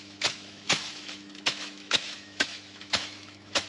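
Small folding shovel chopped repeatedly into the ground, sharp strikes a little under two a second.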